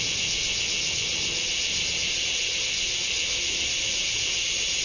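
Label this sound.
cicada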